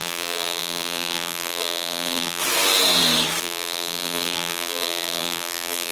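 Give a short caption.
Electric angle grinder with a sanding disc grinding a wooden axe handle blank to shape. The motor runs continuously, its pitch dipping and recovering over and over as the wood is pressed against the disc and eased off.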